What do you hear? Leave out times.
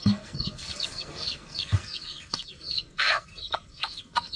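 A flock of native chickens feeding: chicks peeping in rapid high chirps throughout.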